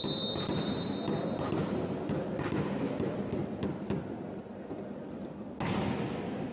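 Referee's whistle blast signalling the serve, fading out over about two seconds. A volleyball is then bounced about a dozen times on a wooden gym floor, and the ball is struck hard about five and a half seconds in on the serve, ringing in the hall.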